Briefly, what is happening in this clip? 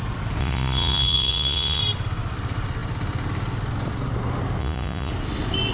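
Yamaha motorcycle being ridden off and along a road: a steady low rumble of engine and wind.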